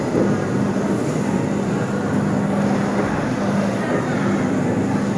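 Steady low machine hum over constant background noise, with no distinct events.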